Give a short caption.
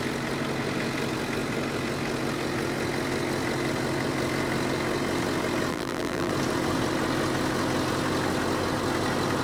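Audi SQ7's V8 diesel engine running at low revs as the SUV creeps along a muddy track, growing steadily louder as it approaches and comes alongside.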